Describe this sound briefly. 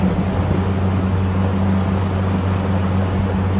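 A motorboat's engine running at a steady low hum under the rush of water churning in its wake and wind on the microphone.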